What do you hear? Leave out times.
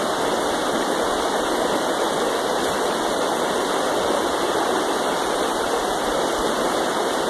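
Shallow, fast-flowing river rushing steadily over rocky riffles.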